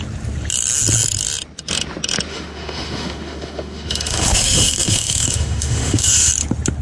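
Fly reel's click-and-pawl drag buzzing in three bursts, the longest about four seconds in, as line runs with a hooked fish on.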